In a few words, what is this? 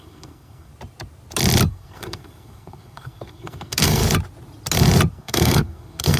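power seat motor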